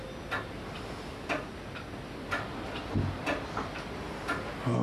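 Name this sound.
clock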